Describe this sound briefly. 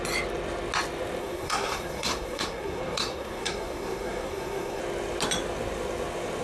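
A white spatula scraping and knocking against a nonstick frying pan as yard-long beans and egg are stir-fried, in quick irregular strokes over a steady background of the pan frying.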